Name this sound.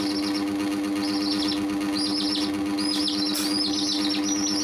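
chick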